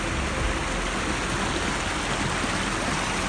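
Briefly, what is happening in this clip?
A small stream running over rocks: a steady rush of water.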